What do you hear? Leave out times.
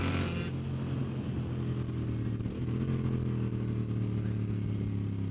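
Moto Guzzi V7's air-cooled V-twin engine at track speed, its revs rising and falling again and again through acceleration, braking and gear changes, with wind rushing over the bike-mounted camera.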